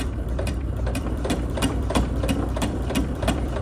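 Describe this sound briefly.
Domestic electric sewing machine running a straight stitch through thick plush blanket fabric.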